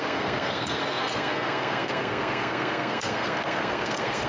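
A few light, scattered clicks and ticks as the blender motor's metal brush holders and carbon brushes are handled, over a steady background hiss.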